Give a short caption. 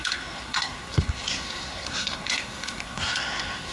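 Scattered small clicks and taps from hands handling a Ricoh Auto Half half-frame film camera.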